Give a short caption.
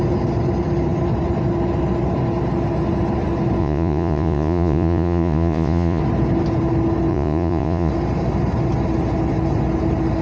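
Vehicle cabin noise while driving at highway speed: a steady engine hum with a constant whining tone over rumbling tyre and road noise.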